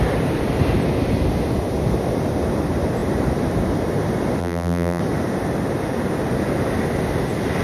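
Steady rush of sea surf on the beach, mixed with wind buffeting the microphone as a rough low rumble.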